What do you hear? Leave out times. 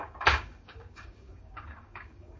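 Clicks and knocks of a green plastic box and other small items being handled and set down on a tiled floor: several short knocks.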